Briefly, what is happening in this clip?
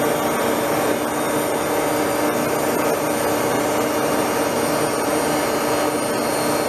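Toolpost grinder running steadily on an Axelson engine lathe, its belt-driven wheel grinding the jaws of a spinning Bison 3-jaw chuck true to remove their splay and runout. A steady machine whine with a few held tones.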